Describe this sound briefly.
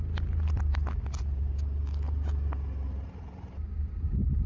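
A car tyre rolling slowly over a series of objects, stacked white cups, a snack bag and a toothpaste tube, and crushing them: bursts of crunching and crackling with sharp snaps, over the low steady hum of the car. The sound changes abruptly several times as one crush gives way to the next.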